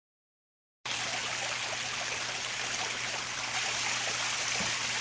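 Artificial rock waterfall spilling into a swimming pool: a steady, even rush of falling, splashing water that starts about half a second in.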